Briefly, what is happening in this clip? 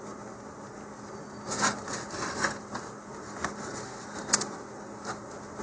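Light handling sounds: about a dozen short, scattered scrapes and taps as a paper rocket body tube and a fin are shifted on a cutting mat and marked with a pencil, over a faint steady hum.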